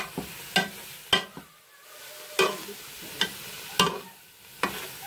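A spoon stirring and scraping thick, grated-carrot halwa in a metal pot, with a dozen or so sharp, irregularly spaced knocks against the pot, over a faint sizzle of the halwa frying in ghee. The halwa has reached the end stage of cooking, where the ghee separates out.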